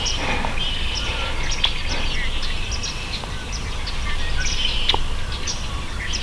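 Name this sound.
wind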